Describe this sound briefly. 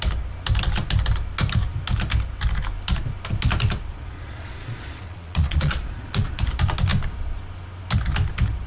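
Typing on a computer keyboard.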